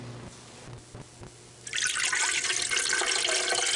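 About a cup of water poured from a glass measuring cup into a bread maker's metal bread pan, a splashing stream that starts about two seconds in.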